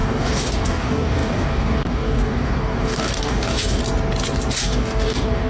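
Small metal nail charms and rhinestones rattling and clicking inside a clear plastic compartment box as it is handled, in short clusters of sharp clicks, over a faint steady hum.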